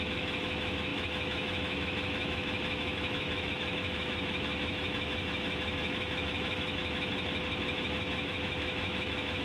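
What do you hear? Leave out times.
Hitachi diesel-electric locomotive standing with its diesel engine idling, a steady unchanging hum with a strong single tone over a low rumble.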